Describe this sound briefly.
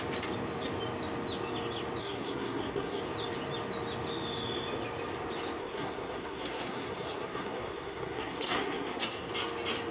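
Scattered metal clinks and knocks from handling a stick welder's electrode holder and steel parts on a steel welding table, over a steady hum.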